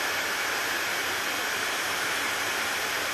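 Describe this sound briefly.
Handheld hair dryer running steadily, its fan and airflow making an even rushing noise.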